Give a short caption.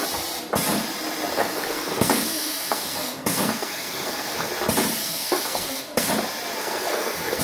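Pneumatic piston paste filling machine cycling.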